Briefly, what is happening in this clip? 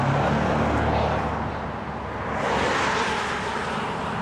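Vehicle engines humming.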